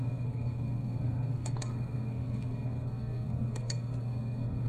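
Computer mouse button clicked twice, about two seconds apart, each a sharp press-and-release pair, with a few fainter ticks. Under it runs a steady low hum and a faint high steady tone.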